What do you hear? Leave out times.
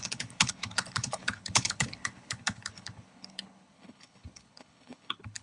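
Typing on a computer keyboard.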